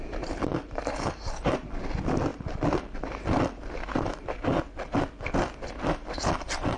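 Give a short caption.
Close-miked eating sounds: rapid crisp crunching and chewing as a translucent green sweet is bitten.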